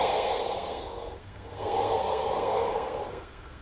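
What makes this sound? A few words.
breathing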